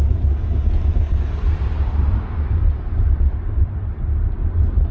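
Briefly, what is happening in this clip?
Heavy wind rumble on an action camera's microphone while riding a bicycle, mixed with tyre and road noise.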